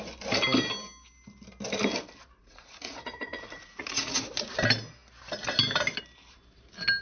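Steel seed-drill coulter points clinking and knocking against each other as they are handled, in about six separate bursts of metallic clinks with brief ringing.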